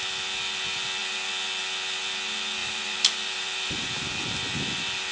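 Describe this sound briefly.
Sharp single shots of a pneumatic roofing nailer fastening shingles: about a dozen, irregularly spaced.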